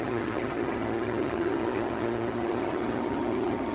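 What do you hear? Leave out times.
Loram rail grinder train at work, its grinding stones on the rail making a loud, steady, fast grinding rattle over the hum of its engines and motors.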